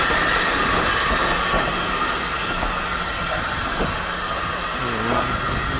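Steam hiss from a Peckett 0-4-0 tank locomotive, fading away, while its coaches roll slowly along the track with a few scattered clicks and knocks from the wheels.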